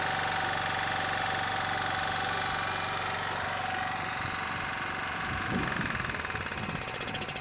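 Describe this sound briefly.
A DeWalt 4300 gasoline engine running hard and steady, with a high steady whine over the engine noise.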